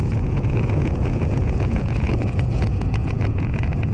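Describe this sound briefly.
Rocky Mountain Construction wooden roller coaster train running at speed along the track: a loud, steady rumble and rattle of the wheels on the steel-topped wooden rails, with wind on the onboard microphone.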